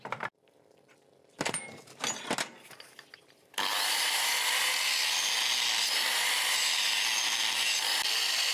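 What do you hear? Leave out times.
Clicks and knocks from metal being handled.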